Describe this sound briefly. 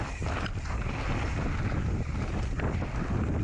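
Mountain bike ridden fast down a dirt trail: steady wind noise on the microphone over the rush of the tyres, with frequent knocks and clatter from the bike over rough ground.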